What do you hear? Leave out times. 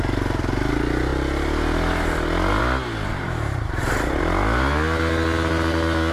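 Motorcycle engine revving hard.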